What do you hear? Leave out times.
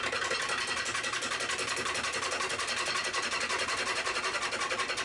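Gouge cutting the outside of a spinning kiln-dried pine bowl blank on a wood lathe.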